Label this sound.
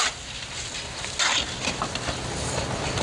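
snow shovel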